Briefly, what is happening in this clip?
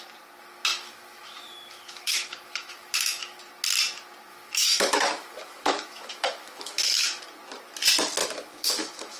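Metal Beyblade spinning tops clashing in a plastic stadium: irregular sharp clacks.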